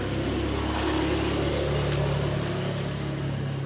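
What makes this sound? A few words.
motor vehicle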